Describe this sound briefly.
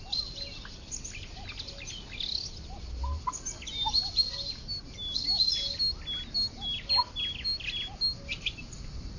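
Young Royal Palm and Broad Breasted White turkeys calling.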